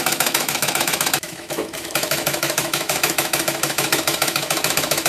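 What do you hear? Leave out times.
Usha treadle sewing machine stitching at speed: a rapid, even clatter of needle strokes.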